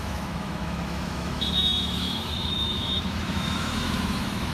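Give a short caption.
Road traffic: the steady engine and tyre noise of passing cars and motorcycles.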